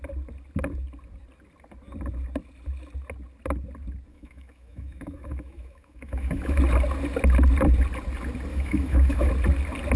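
Crew rowing a whaleboat: scattered knocks and splashes of the oars with each stroke over the sound of water. About six and a half seconds in, the water and wind-on-the-microphone noise grow much louder.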